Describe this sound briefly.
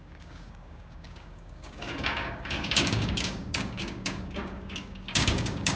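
Metal clatter.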